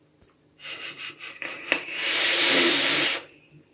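A man taking a pull on a handheld vape: faint drawing sounds and a click, then a loud hissing breath lasting about a second and a half that stops short.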